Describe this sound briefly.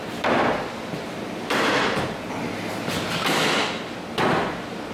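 Plastic retaining clips of a GMC Savana's front grille snapping into the van body as the grille is pressed home by hand.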